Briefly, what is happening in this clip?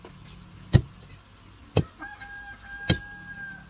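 A long-handled hoe chopping into hard, stony soil.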